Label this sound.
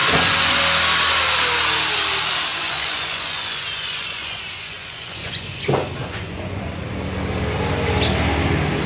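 power tool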